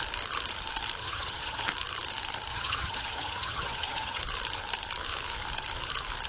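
Spinning reel on a feeder rod being cranked steadily to wind in line. It makes a whirr whose pitch swells and falls about one and a half times a second, once per turn of the handle, over fine clicking. The line is being retrieved after the rig snagged on a sunken log.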